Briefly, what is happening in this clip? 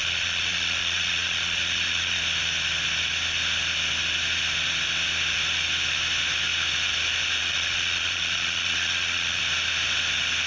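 Cessna 172's piston engine and propeller running steadily at climb power just after takeoff, a constant low drone under a strong, even hiss of rushing air.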